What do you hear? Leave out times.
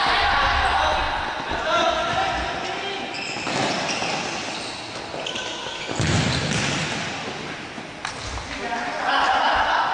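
Futsal ball being kicked and bouncing on an indoor court, with players' shouts echoing in a large hall.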